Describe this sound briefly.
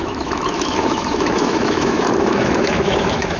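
Hard plastic wheels of a toddler's ride-on toy truck rolling over rough asphalt.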